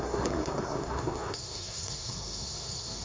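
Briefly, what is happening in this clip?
A steady hiss.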